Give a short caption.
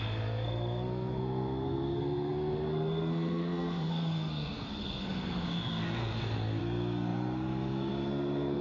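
Race pit bike's single-cylinder engine at full race pace, heard from onboard the bike.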